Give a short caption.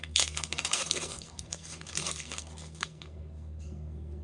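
Protective plastic film being peeled and crinkled off a JBL Wave Beam earbud charging case.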